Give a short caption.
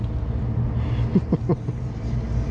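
Steady low mechanical hum of running machinery.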